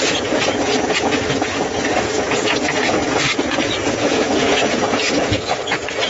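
Kitchen knife slicing hot dogs on a plastic cutting board: irregular light taps of the blade against the board, over a faint steady background hum.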